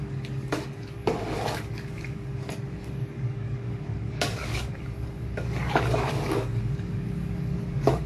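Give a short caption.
A ladle stirring a large metal stockpot of thick pork-blood stew, scraping and knocking against the pot's side in irregular strokes with some sloshing. The stirring keeps the freshly added blood from clotting. A steady low hum runs underneath.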